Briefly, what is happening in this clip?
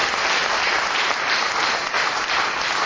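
Audience applauding.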